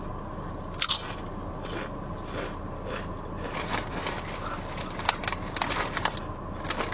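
Crisp SunChips multigrain chips being bitten and chewed: one loud crunchy bite about a second in, then smaller scattered crunches as the chewing goes on.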